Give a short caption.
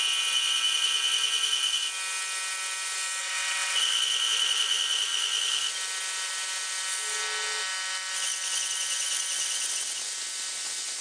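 A high-speed CNC router spindle milling aluminium plate with a small carbide endmill: a steady high whine and cutting screech, with compressed-air mist blasting at the cut.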